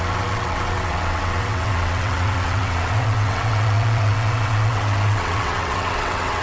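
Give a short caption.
2008 Yamaha YZF-R6's inline-four engine idling steadily.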